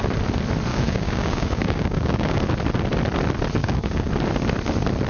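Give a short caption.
Electric radio-controlled helicopter in forward flight, heard from its onboard camera.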